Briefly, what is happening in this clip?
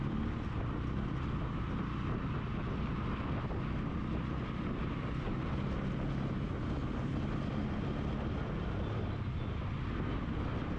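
Motorcycle engine running under way through city traffic, with steady road and wind noise.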